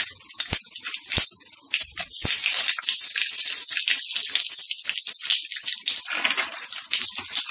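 Hot coconut oil in an iron wok crackling with mustard seeds and urad dal: a few sharp pops at first. About two seconds in, curry leaves go into the oil and set off a denser, steady spluttering sizzle.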